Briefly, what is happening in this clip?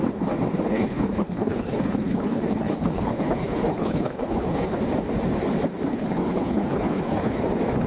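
A steam-hauled passenger train rolling along, heard from an open carriage window: a steady, loud rumble of wheels on the rails mixed with rushing air, with a few faint irregular knocks.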